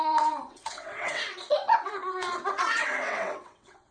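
A baby and a young boy laughing and squealing in a bathtub, with water splashing between the outbursts.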